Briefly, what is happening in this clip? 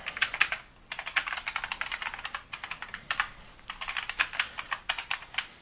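Typing on a computer keyboard.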